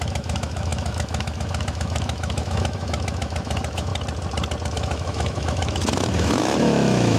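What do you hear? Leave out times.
2006 Harley-Davidson Sportster 1200 Custom's carbureted 1200cc air-cooled V-twin running through straight pipes.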